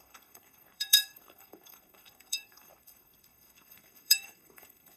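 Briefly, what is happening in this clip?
Ceramic plates clinking and ringing as two dogs, a golden retriever and a small curly-coated dog, eat off them, knocking the plates with muzzles and teeth.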